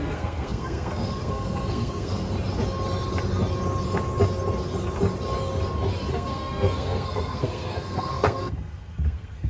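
Escalator running: a steady mechanical rumble with a faint whine and scattered clacks from the moving metal steps. The sound cuts off abruptly near the end.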